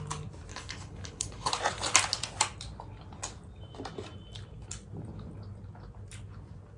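Aluminium foil takeaway trays crinkling and rustling as food is picked out of them, mixed with the small clicks and chewing noises of eating. The rustling is busiest about one and a half to two and a half seconds in.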